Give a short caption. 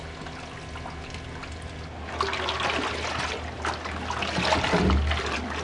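Low-fat milk poured from cartons into a large stockpot of white sauce, splashing in short bursts.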